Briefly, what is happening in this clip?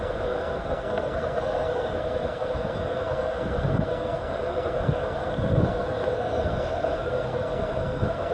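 A steady mechanical hum, like an engine or motor running at idle.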